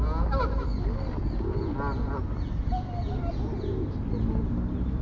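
Several birds calling: repeated short, falling chirps high up, with a few lower pitched calls about half a second and two seconds in, over a steady low rumble.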